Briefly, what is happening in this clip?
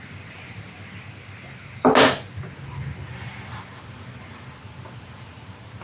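Wooden pieces handled and set down on a table saw sled.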